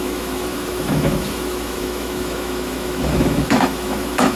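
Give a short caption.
Steady hum of a veterinary ICU unit running, with a constant low tone from its warming, humidifying and oxygen equipment. A few short sharp clicks and knocks are scattered through it.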